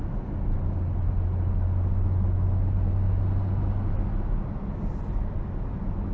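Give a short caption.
Car interior on the move: the Saab 9-3 Turbo X's turbocharged V6 hums under road and studded winter-tyre noise.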